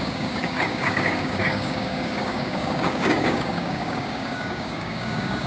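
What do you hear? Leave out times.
Heavy earthmoving machinery at work: diesel engines of crawler bulldozers, excavators and dump trucks running steadily together, with scattered metal clanks and knocks throughout.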